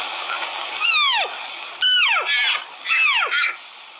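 Deer calling: a series of sharply falling calls, about one a second, each lasting around half a second, over a hissy background.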